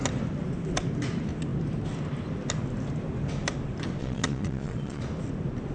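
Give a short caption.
Wooden chess pieces set down sharply on the wooden board and chess clock buttons slapped in a blitz time scramble.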